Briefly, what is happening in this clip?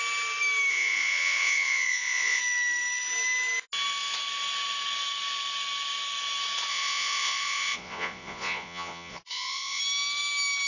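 Router mounted under a router table running with a high-pitched whine.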